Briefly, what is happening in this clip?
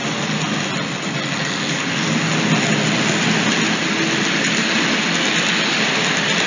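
N scale model train rolling past: a steady hissing rumble of small metal wheels on the track. It swells as the hopper cars pass closest.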